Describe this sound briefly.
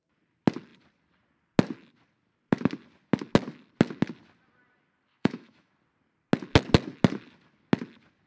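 Rifle fire on a range from several M4-style carbines: about two dozen single shots at an irregular pace, some in quick pairs and clusters, each with a short echo.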